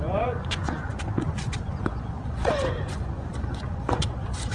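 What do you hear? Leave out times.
Tennis rally on a hard court: racket strikes and ball bounces.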